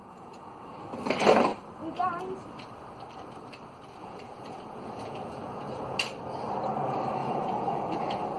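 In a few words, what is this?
scooter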